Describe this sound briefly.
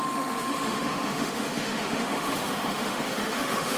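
Diesel locomotive engine running, a steady mechanical drone.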